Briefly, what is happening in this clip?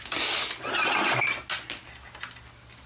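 Power cord being pulled out of the cord-rewind reel of an Electrolux 725 vacuum cleaner.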